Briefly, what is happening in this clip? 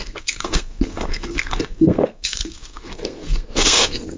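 Close-miked eating of cream puffs: crisp, crackly choux shells crunching under bites, with chewing in between and a few louder bites standing out.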